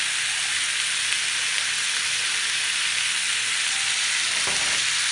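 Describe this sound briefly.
Chopped raw bacon frying in a stainless steel frying pan, rendering in its own fat with a steady hissing sizzle.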